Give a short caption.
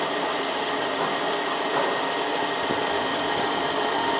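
ZAY7045FG geared-head milling and drilling machine running with its spindle power feed in use: a steady motor hum and gear whine.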